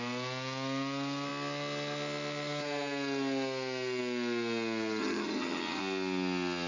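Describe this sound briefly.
OS FS-40s single-cylinder four-stroke glow model engine, bored up to 8.3 cc with larger valves and a ported head, running hard through a dynamometer test run.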